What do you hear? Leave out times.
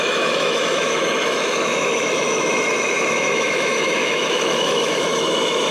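Radio-controlled Volvo A45G articulated dump truck model running and tipping its bed, a steady engine-like drone with a motor whir.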